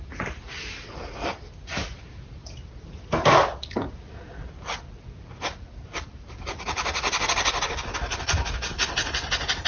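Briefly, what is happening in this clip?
Damp filbert brush scrubbing on stretched canvas to lift paint off, heard as faint, intermittent scratchy rubbing in several stretches.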